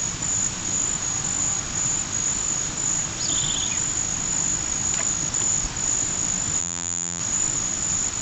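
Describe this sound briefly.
Insects trilling in a steady, high-pitched drone, with a few short chirps here and there.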